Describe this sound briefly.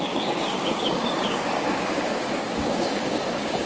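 River water rushing steadily.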